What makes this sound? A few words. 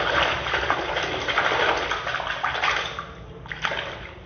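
water splashing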